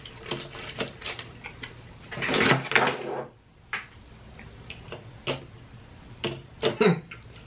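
Close-miked eating sounds: chewing and crunching of fried food such as fries and onion rings, with scattered clicks and mouth smacks and a louder crunchy burst about three seconds in.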